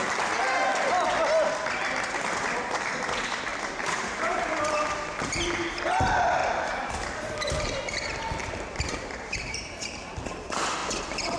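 Badminton doubles rally: rackets striking the shuttlecock in quick exchanges, with short shoe squeaks on the court floor, over a steady din of voices in a large hall.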